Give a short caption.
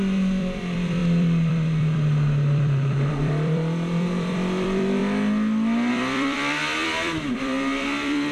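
Classic racing motorcycle's engine heard from the rider's seat, running hard at high revs. The pitch rises and falls, with a few quick drops like gear changes.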